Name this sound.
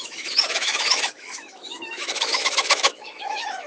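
bamboo cutting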